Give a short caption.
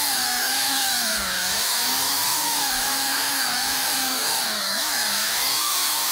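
FPV racing quadcopter's brushless motors and propellers whining loudly, heard from the drone's own camera, the pitch rising and falling with throttle as it weaves between trees.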